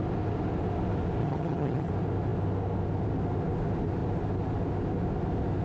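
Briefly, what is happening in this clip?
Crop-duster airplane's engine and propeller running steadily at power as it climbs out after takeoff, heard from inside the cockpit as a loud, even drone with a strong low hum.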